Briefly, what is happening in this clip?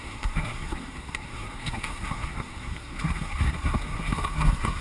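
Mountain bike running fast down a dirt singletrack: steady tyre rumble and wind on the microphone, with occasional sharp knocks as the bike hits bumps.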